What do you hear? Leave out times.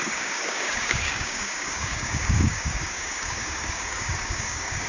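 Steady rush of a shallow, clear stream running over stones.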